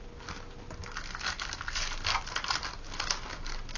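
Foil trading-card pack wrappers crinkling as they are handled: a dense run of sharp crackles starting about half a second in and dying away near the end.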